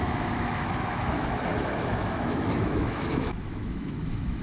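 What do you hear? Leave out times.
Farm tractor diesel engines running steadily, one pulling a Claas round baler at work.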